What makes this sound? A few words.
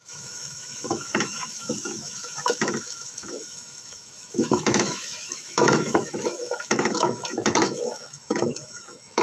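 frying oil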